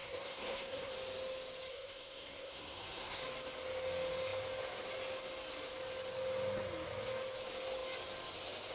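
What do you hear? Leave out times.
Bagless upright vacuum cleaner running on carpet, its motor giving a steady whine while the rush of suction swells and fades with each push and pull of the head.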